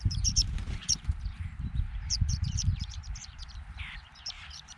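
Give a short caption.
A flock of horned larks and Lapland longspurs calling with many short, high chirps scattered throughout.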